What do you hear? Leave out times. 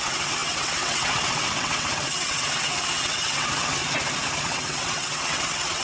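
Homemade band sawmill running steadily as teak boards are fed through its blade.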